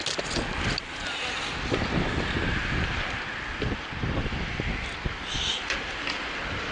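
Wind buffeting the microphone of a camera riding on a racing bicycle at speed: a loud, uneven rumble, with a few sharp clicks in the first second and one more near the end.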